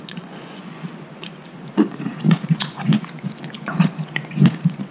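Close-up chewing of a juicy tangerine segment with a blackberry: irregular wet mouth clicks and smacks, starting about two seconds in.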